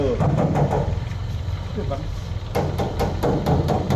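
Toyota Kijang Grand Extra's 1.8-litre engine idling steadily. A fast, regular ticking, about six or seven a second, comes in a little before three seconds in.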